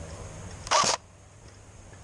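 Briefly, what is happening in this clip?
Short bursts of airsoft gunfire, each a rapid string of sharp cracks.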